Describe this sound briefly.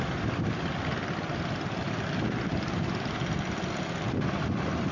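Steady wind and sea noise, with gusts buffeting the microphone in several short low thumps.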